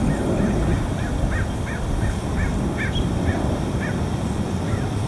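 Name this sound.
bird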